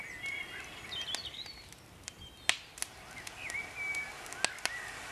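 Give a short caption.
Songbirds singing and calling over a faint outdoor hiss, with a few sharp clicks or snaps scattered through.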